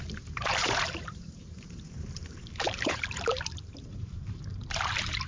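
Water splashing and trickling beside a kayak in three short bursts: about a second in, about three seconds in, and near the end.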